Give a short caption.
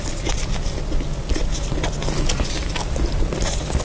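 Close-miked eating sounds: a person biting into and chewing a soft bread loaf with an egg crust, with many small sharp mouth clicks. A steady low hum runs underneath.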